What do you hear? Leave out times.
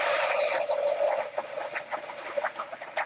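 Plastic balls rolling and rattling round the tracks of a tiered ball-track cat toy: a few separate clicks.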